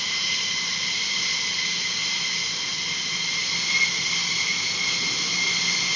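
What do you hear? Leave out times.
F-15E Strike Eagle twin turbofan jet engines running at taxi power: a steady high whine of several tones over a broad roar.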